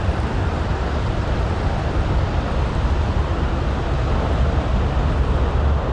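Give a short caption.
Steady low rumble of wind buffeting the microphone.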